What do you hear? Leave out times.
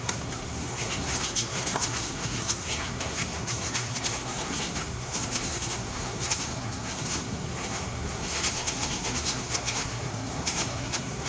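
Plastic fork scraping and stirring peaches in a thickening cornstarch sauce in a frying pan, with the sauce sizzling on the heat. The scrapes come in quick clusters of short strokes, over a steady low hum.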